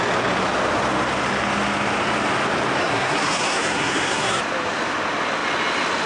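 Road traffic noise: a car engine humming as vehicles pass slowly, under a steady rushing of wind on the microphone. The engine hum cuts off abruptly about two-thirds of the way in, leaving the wind rush.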